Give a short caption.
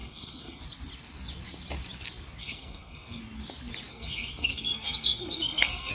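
Small birds chirping and singing in woodland.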